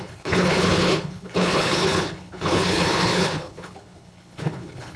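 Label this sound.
food chopper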